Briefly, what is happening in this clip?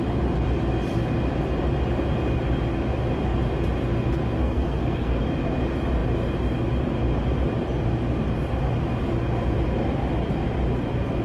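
Taipei Metro C321 train heard from inside the car: a steady rumble of steel wheels on rail.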